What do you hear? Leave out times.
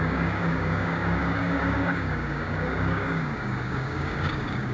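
Jet boat engine running hard under way, its pitch rising and falling with the throttle.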